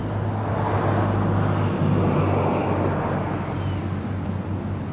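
Two distant Norfolk Southern GE D9-40CW diesel locomotives (16-cylinder engines) approaching at the head of a freight train: a steady low engine drone, with a swell of rushing noise that builds about a second in and fades off about four seconds in.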